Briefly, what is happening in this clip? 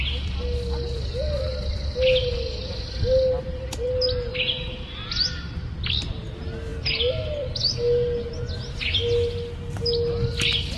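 Wild songbirds chirping and calling.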